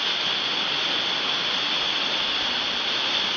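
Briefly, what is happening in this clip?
Steady roar of rushing whitewater in a river rapid.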